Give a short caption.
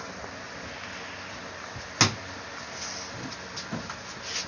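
Plastic casing of a top-loading washing machine being handled: a few knocks and clacks as the top panel and lid are gripped and shifted.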